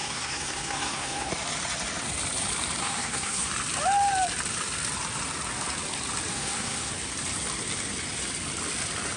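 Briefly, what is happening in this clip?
Water gushing steadily from an inlet pipe in the pool wall and splashing onto the tiled floor of an empty swimming pool.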